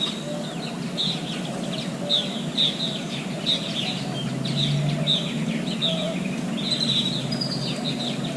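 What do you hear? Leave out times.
Wild birds calling.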